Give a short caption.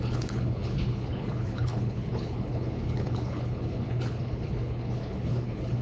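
A child chewing crunchy potato chips, with a few separate short crunches and mouth sounds over a steady low hum.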